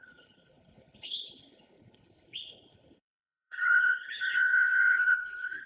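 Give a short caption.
Wild birds calling in the forest canopy: long, held whistles with short chirps between them.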